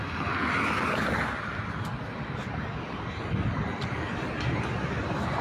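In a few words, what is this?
traffic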